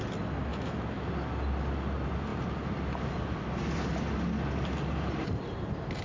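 Outdoor background noise with a steady low rumble that drops away about five seconds in, and a few brief scratchy rustles near the end.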